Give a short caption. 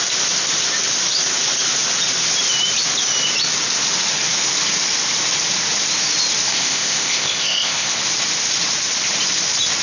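Steady rain falling, with a juvenile oriental magpie-robin (kacer) giving short, scattered chirps and calls throughout.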